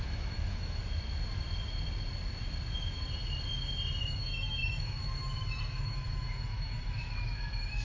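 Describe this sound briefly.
Passenger express train of blue coaches rolling slowly into the station and braking, a heavy low rumble with thin high squeals from the wheels and brakes.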